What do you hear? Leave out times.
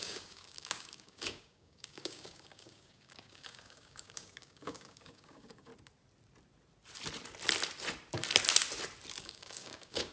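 Hands squeezing, folding and stretching a glossy slime packed with small beads, giving runs of crackling, popping squelches.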